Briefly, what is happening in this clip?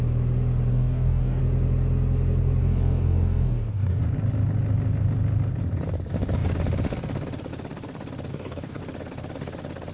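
Vehicle engine idling steadily while warming up after a cold start, heard from inside the cab.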